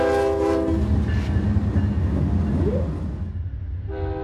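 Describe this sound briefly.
Diesel locomotive air horns sounding multi-note chords: two long blasts.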